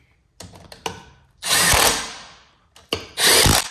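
Power tool run in two short bursts of about a second each, driving down the flywheel housing bolts, followed by a few quick clicks near the end.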